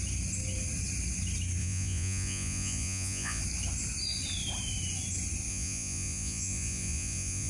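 A steady, high-pitched insect chorus over a low rumble, with a bird giving one short downward-sliding call about four seconds in.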